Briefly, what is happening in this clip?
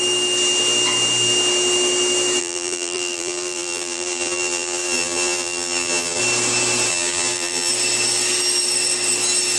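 Table saw with a Micro-Kerf40 thin-kerf blade running steadily with a constant whine while ripping thin strips off a mahogany board, a hard wood that is difficult to cut.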